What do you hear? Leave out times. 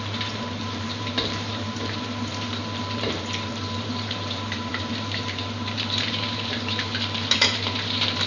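Chicken wings deep-frying in hot oil in a wok, sizzling and crackling steadily as a wire mesh skimmer stirs them; the wings are turning golden and nearly crisp.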